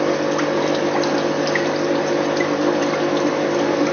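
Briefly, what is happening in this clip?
Aquarium filter running: steady trickling and bubbling of water over a constant low hum from its pump, with scattered faint ticks.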